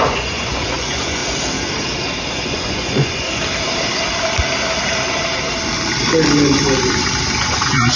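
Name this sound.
knocks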